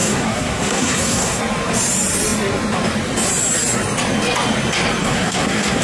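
Working fish-market floor noise: a steady low hum with four short bursts of hissing, scraping noise and several sharp knocks or clicks.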